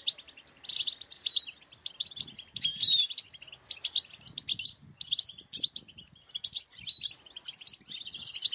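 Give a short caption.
Several European goldfinches twittering and calling.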